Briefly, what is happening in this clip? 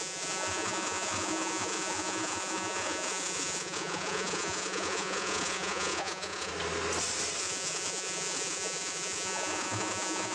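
Scotchman CPO 315 HFA-CNC automatic cold saw running at 130 RPM blade speed, cutting three 4-inch pieces from 1-inch stock.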